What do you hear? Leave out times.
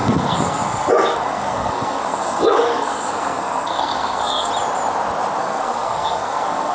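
Lambs bleating in short, loud calls.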